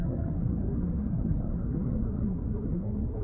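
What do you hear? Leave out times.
A steady, loud low rumble.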